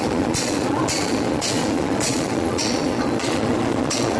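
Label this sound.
metal clicking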